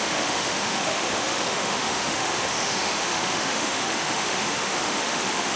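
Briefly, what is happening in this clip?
Steady rushing noise, even and unbroken throughout.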